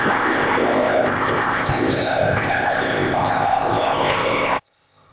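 Loud basketball court sound: a ball bouncing among many overlapping voices, cutting off suddenly near the end.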